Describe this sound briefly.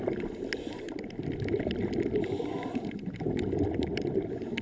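Muffled underwater sound through a camera housing.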